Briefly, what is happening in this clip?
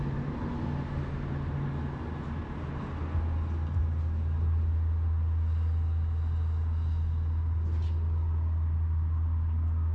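Road traffic on the street: a steady low rumble.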